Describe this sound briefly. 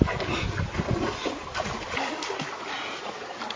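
Water splashing and trickling.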